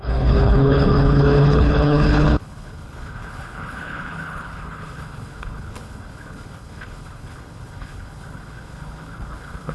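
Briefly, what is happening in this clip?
A sport bike's engine revving loud as it accelerates.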